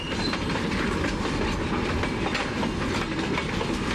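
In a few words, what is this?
freight train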